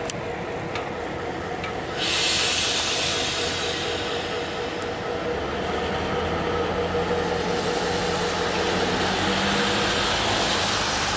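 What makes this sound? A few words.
diesel locomotive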